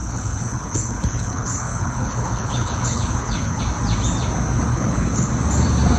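Steady high-pitched insect chorus, with a run of short chirps about two and a half to four seconds in.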